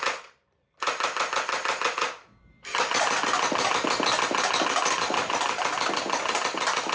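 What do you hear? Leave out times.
Toy gel blaster shield firing gel balls on full auto in long bursts: a fast, steady mechanical rattle of its battery motor and gearbox cycling.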